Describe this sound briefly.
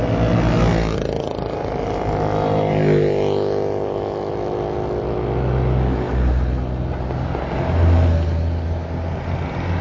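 Old cars and motorcycles, among them a Lada saloon and a sidecar motorcycle, drive past one after another.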